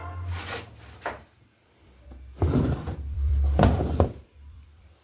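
Plastic trays handled in a wooden rack, making a series of short knocks and scrapes, several in the second half.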